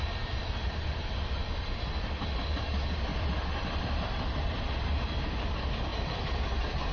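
Cars of a passing mixed freight train, such as tank cars, boxcars and covered hoppers, rolling by on steel wheels over the rails with a steady, heavy rumble.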